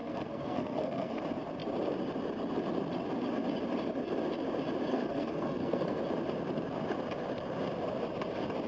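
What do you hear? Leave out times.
A road vehicle driving along at steady low speed: engine and tyre noise heard from inside it.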